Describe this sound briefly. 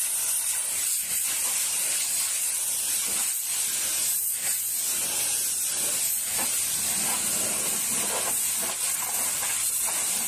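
High-pressure water jet from a pressure washer hissing steadily as it blasts a truck tyre and wheel.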